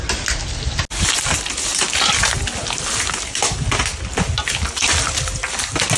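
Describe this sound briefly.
Dry tamarind pods and fallen leaves rustling and crackling as they are gathered up by hand off the ground.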